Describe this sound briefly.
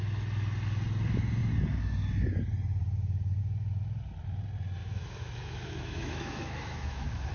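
Adventure motorcycle engine running under way, heard from on board the bike for most of the stretch.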